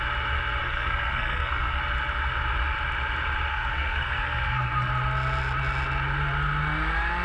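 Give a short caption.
Motorcycle engine running while riding.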